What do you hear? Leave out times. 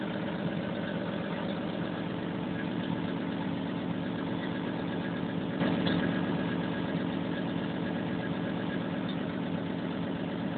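Volvo 360 heavy machine's diesel engine running steadily at idle, with a few brief swells in level.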